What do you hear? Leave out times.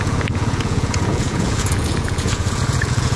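Motorcycle engine running steadily at trail speed, heard from on the bike, with wind buffeting the microphone and scattered clicks and crunches from the tyres on loose stones and wet gravel.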